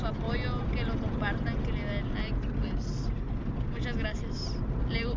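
Steady low rumble of a car's engine and road noise heard from inside the cabin, under a boy's talking; it cuts off suddenly at the end.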